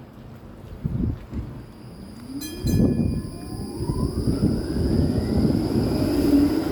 Sound effects > Vehicles
03.Tram toleave hervanta28.11
A tram is leaving the stop, it is speeding up, and ringing a bell to warn people walking about its departure. Recorded by a Samsung phone in Hervanta, Finland.